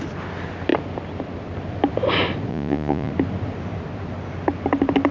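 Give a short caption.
Small plastic handling sounds from a powder bottle and a plastic measuring cup as stringing powder is poured out.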